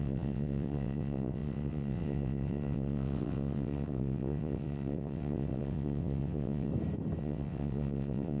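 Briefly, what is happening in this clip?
Steady wind rush on the microphone over a TVS NTorq 125 scooter's single-cylinder engine running at an even cruising speed.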